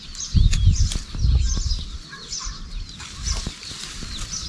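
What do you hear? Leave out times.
Small birds chirping and twittering in quick, repeated high calls.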